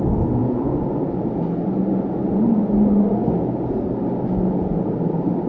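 Steady low rumble of background noise, with faint pitched sounds in the middle.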